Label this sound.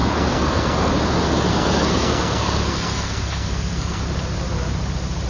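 ocean waves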